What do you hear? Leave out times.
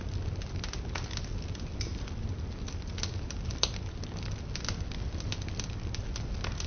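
Wood fire crackling: irregular sharp pops and snaps over a steady low rumble, a few louder pops now and then.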